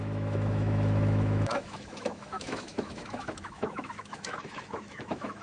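Kubota diesel utility vehicle's engine running steadily, cutting off abruptly after about a second and a half. Then many short knocks and clatters of plastic chicken crates being lifted and set onto the vehicle's cargo bed.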